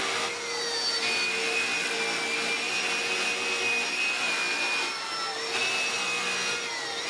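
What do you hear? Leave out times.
Handheld electric die grinder spinning a brush wheel against carved wood: a steady high-pitched motor whine that wavers slightly as the brush bears on the wood, with a rubbing hiss.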